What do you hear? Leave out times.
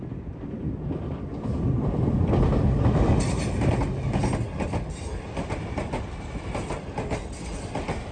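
Jaffar Express passenger train, a diesel locomotive hauling coaches, passing close at speed.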